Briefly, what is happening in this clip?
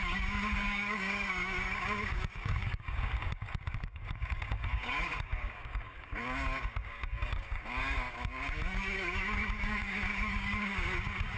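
Motocross dirt bike engine heard from a camera mounted on the bike, its revs rising and falling over and over as the rider accelerates, shifts and shuts the throttle along the track.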